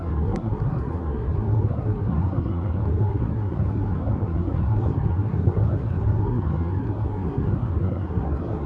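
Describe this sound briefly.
Steady road noise inside a car cruising on a freeway: a constant low rumble of tyres and engine heard through the cabin.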